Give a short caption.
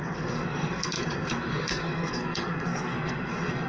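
Scattered small clicks and taps from handling a metal vintage T9 hair trimmer and fitting its parts.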